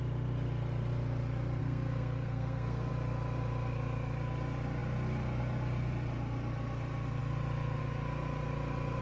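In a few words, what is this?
ATV engine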